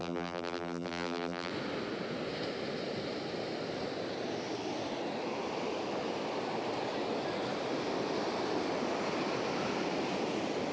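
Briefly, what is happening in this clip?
Ocean surf washing up a sandy beach, a steady rush of breaking waves and foam.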